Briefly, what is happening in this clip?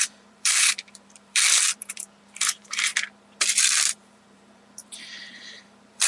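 Small craft embellishments clattering and rattling as a hand rummages through a storage bin: a string of short bursts.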